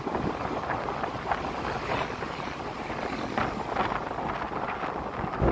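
Wind buffeting the microphone of a camera riding on a moving motorcycle, over the motorcycle's running and road noise; the wind gets louder near the end.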